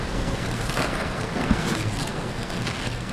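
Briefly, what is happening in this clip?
Plastic cling film rustling and crinkling as a sashimi plate is handled and wrapped, over a steady noisy background hiss.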